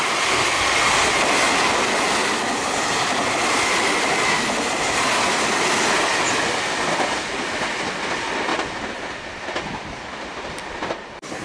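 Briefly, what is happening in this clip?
Meitetsu 2200 series electric train running through a station at speed.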